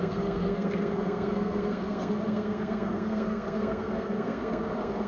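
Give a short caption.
A steady low hum with a couple of held tones over a background rush, like a motor or engine running.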